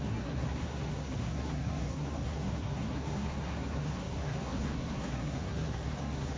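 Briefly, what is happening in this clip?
Small plane's engine droning steadily in flight, heard from inside the cockpit, with a faint high whine that comes and goes.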